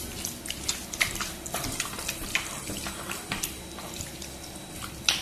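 A hand kneading raw chicken cubes in a wet, spicy marinade in a ceramic bowl: faint, irregular wet squelches and small clicks, with one sharper click near the end.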